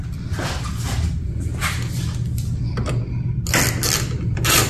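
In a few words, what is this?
ratchet driver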